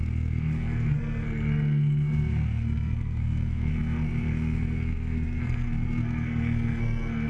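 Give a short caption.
Motorcycle engine running steadily under way.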